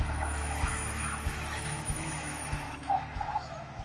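Pickup truck engine running hard during a tyre-smoking burnout, a steady low drone that fades out toward the end. A regular thump about every two-thirds of a second runs underneath it.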